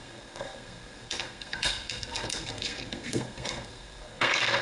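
UpLULA plastic-and-metal pistol magazine loader being squeezed as 9mm cartridges are pushed down into a stiff 17-round magazine: a run of sharp clicks about every half second, with one louder, longer burst of noise near the end.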